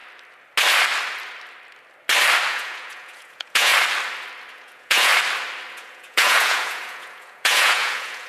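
Ruger 10/22 rifle firing .22 LR rounds into bulletproof glass: seven sharp shots at a steady pace, roughly one and a quarter seconds apart, each followed by a long fading echo.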